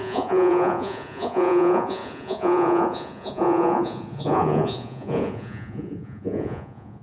Sound effects > Animals
Donkeys - Donkey Bray, Medium Perspective
A donkey braying whose recording was made by an LG Stylus 2022.
heehaw, equine, bray, donkey, farm, barnyard